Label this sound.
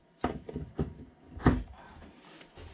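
pliers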